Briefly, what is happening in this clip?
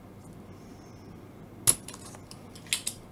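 Sharp clicks and clacks of desoldering a tuning capacitor from a small radio circuit board: a spring-loaded solder sucker snapping, with the board and parts being handled.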